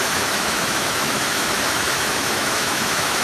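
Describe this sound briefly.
Waterfall cascading down a steep rock face, a steady unbroken rush of white water that holds the same level throughout.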